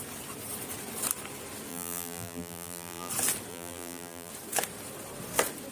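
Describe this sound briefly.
Kitchen knife cutting through orange wedges and striking a plastic cutting board.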